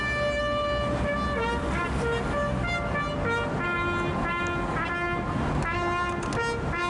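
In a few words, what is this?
brass instrument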